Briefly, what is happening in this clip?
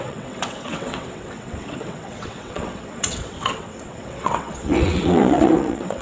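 Biting and chewing on water-soaked clay: soft, wet crunches and sharp mouth clicks.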